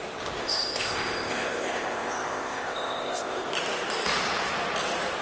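Table tennis rally: a handful of sharp clicks, with a short ring on some, as the ball strikes paddles and the table, spread unevenly over a steady hubbub of voices in a large hall.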